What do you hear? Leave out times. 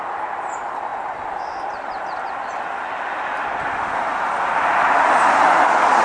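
Road traffic passing.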